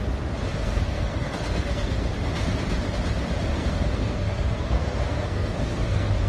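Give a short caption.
Florida East Coast Railway intermodal freight cars rolling steadily across a steel girder bridge: a continuous deep rumble with wheel clatter.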